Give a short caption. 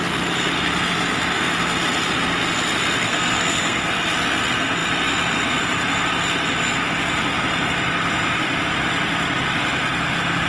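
Kaset Pattana 'Ngern Mee' rice combine harvester, its Hino diesel engine and threshing gear running steadily under load as it harvests lodged rice lying in water: a continuous dense mechanical noise over a steady low hum.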